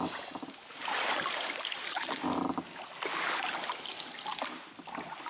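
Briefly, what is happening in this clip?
Inflatable boat being rowed slowly: faint, irregular splashes and swishes of water from the oar strokes.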